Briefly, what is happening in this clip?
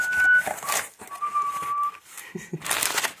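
Cardboard box and crumpled brown packing paper rustling and crinkling in bursts as the box is opened and unpacked by hand.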